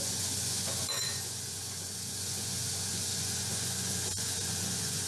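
Chopped vegetables sizzling steadily in hot oil in a steel pot, with one short, louder sound about a second in and a faint click near four seconds.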